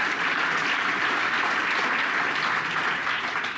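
Audience applauding steadily, easing slightly near the end.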